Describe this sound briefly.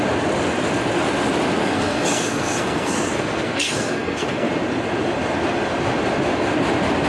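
Empty autorack freight cars rolling past close by: a steady rumble and rattle of steel wheels on the rail.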